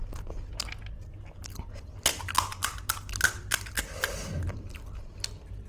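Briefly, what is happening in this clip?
Close-up eating sounds: crisp panipuri (phuchka) shells cracking and being crunched and chewed, with small clicks and squelches as a shell is broken open with the fingers and filled with ghugni.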